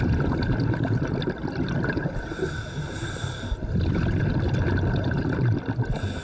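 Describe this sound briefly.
Scuba diver breathing through a regulator underwater: a hiss on each inhale.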